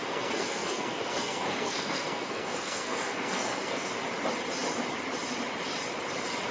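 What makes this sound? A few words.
train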